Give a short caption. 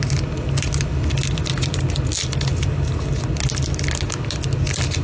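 A foil trading-card pack being torn open by hand, its wrapper crackling and crinkling in a long run of sharp crackles.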